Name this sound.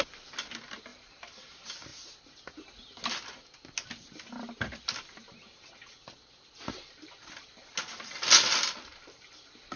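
wood chopping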